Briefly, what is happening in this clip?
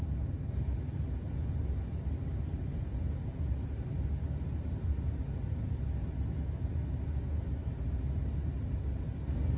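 Steady low rumbling noise on the flight deck of an Airbus A320 in flight during its descent.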